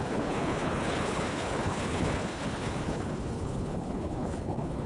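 Ocean surf: waves breaking and washing in a steady rushing wash, fullest about a second in and easing a little after about three seconds.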